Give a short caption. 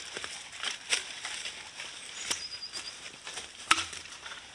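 Footsteps crunching through dry leaf litter, with dead branches rustling, scraping and cracking as dead wood is gathered for firewood. A small bird gives a short high chirp a few times in the background.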